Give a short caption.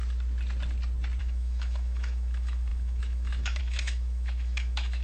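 Typing on a computer keyboard.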